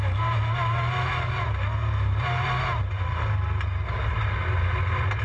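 Sport side-by-side UTV engine running steadily under way, heard from inside the open cab.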